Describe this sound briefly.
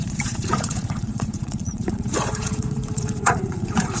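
Shallow water trickling, dripping and splashing as hands pick fish out of a net and drop them into plastic bowls.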